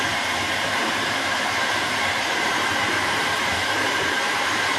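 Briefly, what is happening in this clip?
Bosch Professional heat gun blowing with a steady whir. It is heating an old cricket bat sticker to soften its glue so it can be scraped off.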